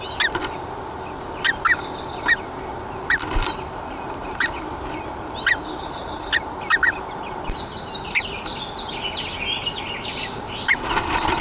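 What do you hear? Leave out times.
A bluebird moving inside a wooden nest box: scratchy taps and clicks of its feet and bill on the twig nest.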